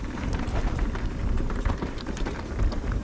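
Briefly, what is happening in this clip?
Mountain bike ridden fast down a rough, rocky trail: tyres crunching and skittering over loose stone, with a constant patter of small knocks and rattles from the bike, and wind rumbling on the microphone.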